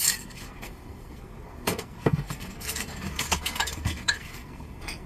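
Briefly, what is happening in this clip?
Hand tools clinking and tapping against the metal parts of a pressure washer's motor and pump, in many scattered sharp clicks.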